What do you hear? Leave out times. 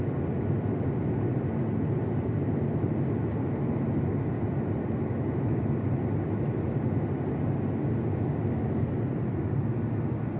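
Steady low roar of jet engines and airflow heard inside the cabin of a Boeing 737 airliner during its descent, with a faint high whine above it.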